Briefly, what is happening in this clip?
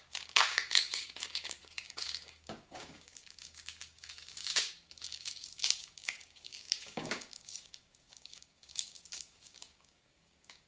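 Hands tearing and crinkling the plastic wrapper of a toy surprise egg and pulling its plastic shell apart.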